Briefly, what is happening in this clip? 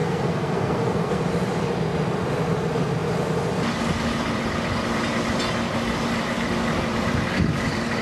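Steady mechanical drone of running engines and machinery, with a low hum.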